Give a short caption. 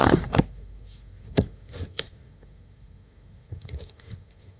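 Small plastic toy animals clicking and scraping against each other as a hand rummages through a pile of them.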